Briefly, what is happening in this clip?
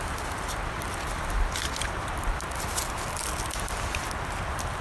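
Campfire of dry deadwood crackling: scattered sharp pops and ticks.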